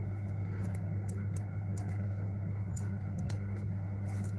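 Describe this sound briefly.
A steady low hum, with scattered small clicks and taps as hands press a smartphone's screen into its frame.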